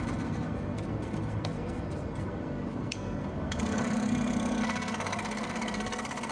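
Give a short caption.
Electric scroll saw running steadily, its reciprocating blade cutting through a sheet of acrylic.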